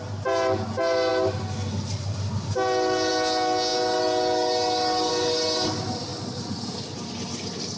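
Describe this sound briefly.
Union Pacific diesel locomotive's air horn playing a chord of several tones in a long string of blasts.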